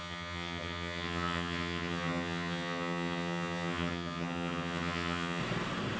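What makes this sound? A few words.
reciprocating saw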